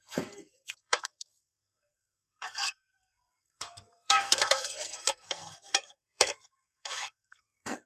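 Metal kitchen utensils scraping and clinking against pots and dishes, in a string of short separate bursts, a few with a brief metallic ring.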